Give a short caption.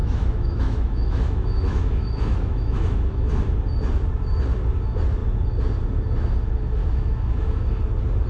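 SRT CSR diesel locomotive 5113 passes at the head of a long container freight train.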